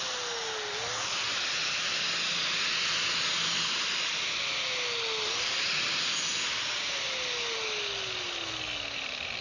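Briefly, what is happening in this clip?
Handheld angle grinder with a 36-grit flap disc running and lightly grinding the burr off the back edge of a steel lawn mower blade. Its pitch dips briefly a few times as the disc bears on the blade.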